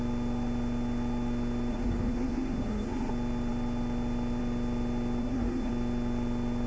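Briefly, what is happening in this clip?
Steady electrical hum with a faint hiss, unchanging throughout, with no sound from the scene itself.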